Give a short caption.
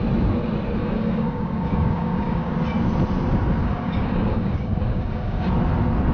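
Steady rumble and rattle of an open rickshaw rolling along a wet road, with a low motor hum.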